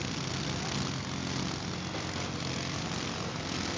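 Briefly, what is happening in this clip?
Several riding lawn mower engines running at once in a steady, overlapping drone.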